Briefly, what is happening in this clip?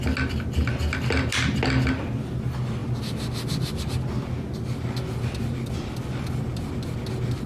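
Paintbrush dabbing and scrubbing wet paint onto watercolour paper.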